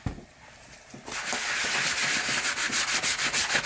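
A sponge scrubbing foaming liquid cleaner over a leather riding boot: a steady rubbing that starts a little over a second in, after a light knock.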